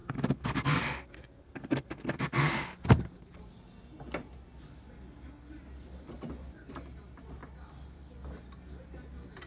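Plastic clutch coupling of an LG direct-drive washer transmission rattling and scraping as it is worked off the splined shaft by hand, with a sharp snap about three seconds in. After that there are only faint handling clicks over a steady low hum.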